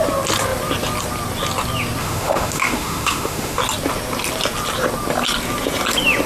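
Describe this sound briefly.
Close-miked chewing and small mouth clicks of someone eating jengkol stew by hand, with fingers picking at a banana leaf.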